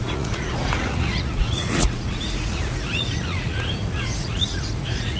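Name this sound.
bird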